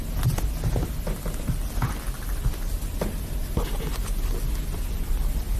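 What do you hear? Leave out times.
Guinea pigs moving about in a wire pen: a run of soft, irregular taps and scuffs from paws on the floor and on the wire panel as one stands up against it.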